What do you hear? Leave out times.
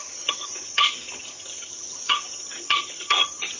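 Steel spoon stirring thick cooked dal in a pressure cooker, clinking sharply against the metal pot about a dozen times. After a cut, a steel ladle stirs and scrapes through thin liquid dal in a steel pot in two short spells. A steady high hiss runs underneath throughout.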